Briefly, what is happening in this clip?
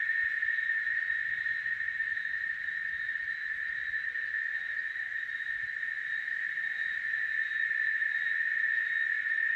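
Cicadas singing in chorus.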